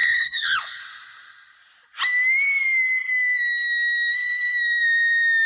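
High-pitched scream held on one note, sliding down in pitch and breaking off about half a second in, its echo dying away. A second long scream starts a little over one and a half seconds in, holds steady, and drops away at the end.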